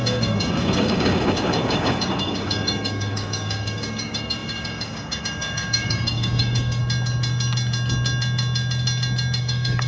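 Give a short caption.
Union Pacific diesel-led intermodal freight train approaching on the line.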